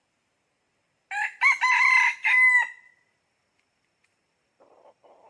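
A rooster crows once, about a second in, a short call of a few rising notes ending on a held note. Faint scratchy sounds follow near the end.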